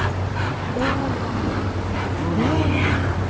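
A Rottweiler playing tug on a toy, giving a few short, rising-and-falling vocal sounds, over a steady low hum.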